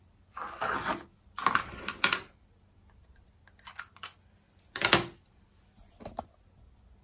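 Craft supplies being handled: irregular clicks and rattles in a few short bursts, the sharpest about five seconds in.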